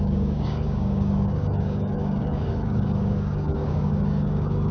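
Steady low hum with no distinct events.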